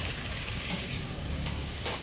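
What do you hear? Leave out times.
A small knife scraping and cutting the skin off green bananas by hand, with a few sharp clicks over a steady hiss.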